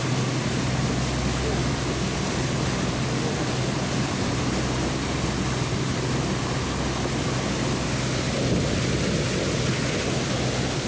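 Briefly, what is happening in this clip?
Water rushing and churning alongside the hull of a moving riverboat, over a steady low engine hum.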